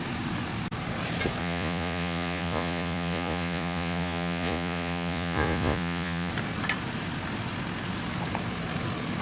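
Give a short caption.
Steady sizzle of onions, meat and strips of vegetables frying in a pot, with scattered sharp clicks and scrapes of a wooden spatula against the pot as they are stirred.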